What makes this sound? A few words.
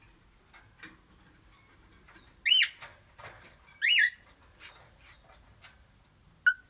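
parrot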